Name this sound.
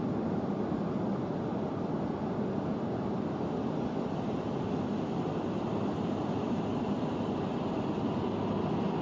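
bullet train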